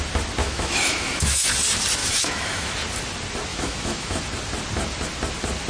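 Faber-Castell Polychromos coloured pencil scratching in short strokes on hot-press watercolour paper. A louder cluster of strokes comes between about one and two and a half seconds in, then fainter strokes.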